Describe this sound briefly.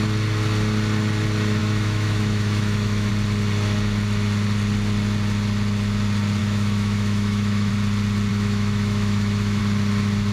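Microlight trike's engine and pusher propeller running at steady climb power, a loud continuous drone.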